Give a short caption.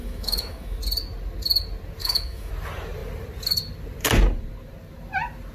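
A cricket chirping indoors.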